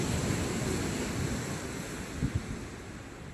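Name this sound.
sea waves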